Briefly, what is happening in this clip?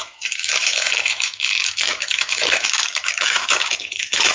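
The wrapper of a 2015 Bowman Chrome Jumbo baseball card pack being torn open and crinkled by hand.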